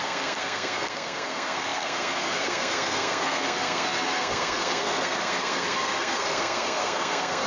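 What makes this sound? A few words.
hair dryer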